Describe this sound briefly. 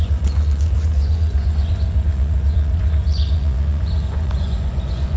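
A train running with a steady low rumble and faint high ticking over it.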